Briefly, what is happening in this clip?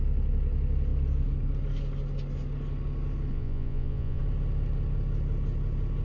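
Dennis Trident 2 double-decker bus heard from the upper deck, its diesel engine running in a steady drone.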